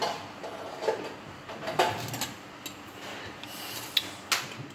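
Light scraping and clinking of a metal cooking pot being handled on the stovetop: several short scrapes and knocks spaced through, the sharpest near the end.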